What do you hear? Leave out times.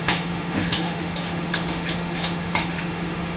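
Chopsticks and spoons tapping and clinking against ceramic bowls during a meal: about a dozen light, irregular clicks, over a steady low hum.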